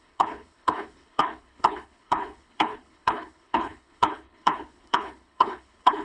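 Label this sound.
chisel sharpening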